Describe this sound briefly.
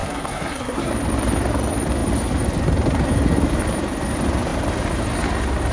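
Bell 412EP twin-turbine helicopter approaching, hovering low and settling onto a helipad, its four-bladed main rotor and engines running steadily.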